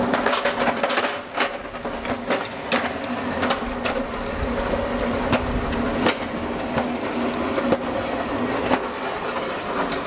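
Pallet jack rolling a crated engine over a concrete driveway: hard wheels clattering, with many irregular clicks and knocks, over a steady low hum.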